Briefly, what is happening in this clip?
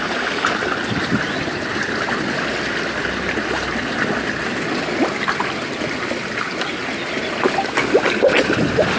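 Water trickling steadily into a garden pond from an inflow pipe.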